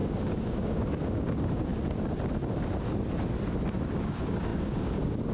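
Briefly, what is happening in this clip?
Steady road and wind noise of a car driving: a constant low rumble of tyres and air rushing past.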